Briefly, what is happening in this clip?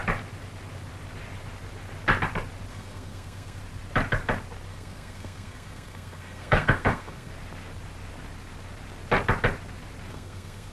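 Knocking on a wooden cabin door.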